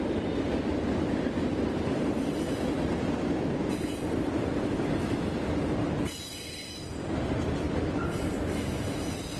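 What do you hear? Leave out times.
Freight train cars rolling past, a steady noise of steel wheels on the rails.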